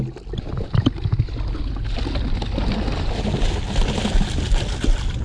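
Water and a trout poured from a tipped bucket into a stream, splashing steadily from about one and a half seconds in. Before that there are scattered knocks and rustling.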